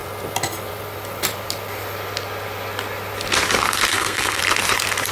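Plastic food pouch crinkling and crackling as hands tear and work it open. A few light ticks come first, and the crinkling starts about two-thirds of the way in.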